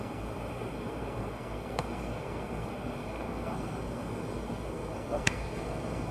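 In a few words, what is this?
ambient noise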